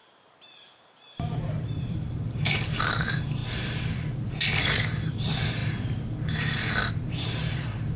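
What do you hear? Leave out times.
Snoring.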